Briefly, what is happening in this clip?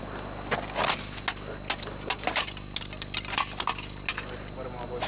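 A Nikko plastic toy radio-controlled car being smashed on asphalt: a run of sharp, irregular cracks and clatters, about a dozen, as it is struck and breaks apart.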